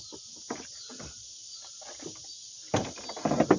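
Hands handling a rubber radiator hose and its metal hose clamp: scattered light knocks and rustles, with a louder clatter of handling about three seconds in. Crickets chirr steadily underneath.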